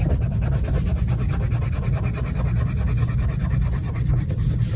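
Crayon scribbling rapidly back and forth on paper, colouring in a shape in quick, even strokes, over a steady low hum.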